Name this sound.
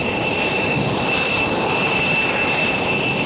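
aircraft engine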